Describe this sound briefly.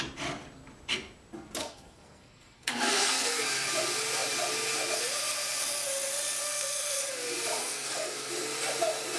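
A few light clicks and knocks as a wooden tube-cutting jig holding a brass tube is set up on the table of a small bench-top band saw.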